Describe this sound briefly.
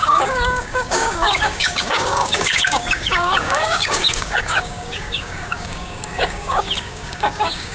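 A flock of mixed Aseel and Misri hens clucking while pecking at scattered feed, with short calls and sharp ticks coming in loose clusters.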